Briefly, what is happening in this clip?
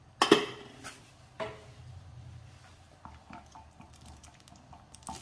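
Cashew nuts frying in ghee in a non-stick kadai, stirred with a wooden spatula.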